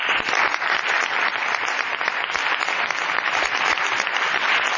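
Audience applauding: many hands clapping at once, starting suddenly and keeping up steadily.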